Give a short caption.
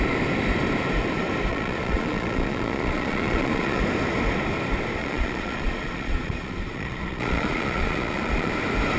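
Steady wash of ocean surf on a sand beach, mixed with wind buffeting the microphone.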